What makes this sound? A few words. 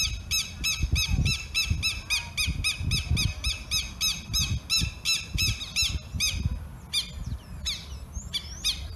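bird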